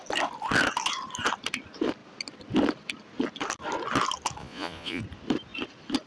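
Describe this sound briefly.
Close-miked mouth sounds of biting and chewing: rapid, irregular clicks and smacks from lips and teeth held right at the microphone.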